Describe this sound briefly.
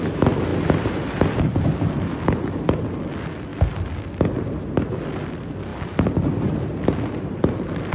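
Fireworks display.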